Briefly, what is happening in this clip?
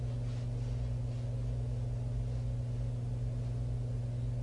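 Steady low hum from a room surveillance microphone, with a few short sounds of a person moving about.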